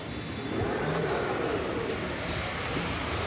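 Rear tailgate of a Toyota SW4 SUV forced open by hand, its power opening not working without the key: a noise of the hatch moving that gets louder about half a second in and carries on.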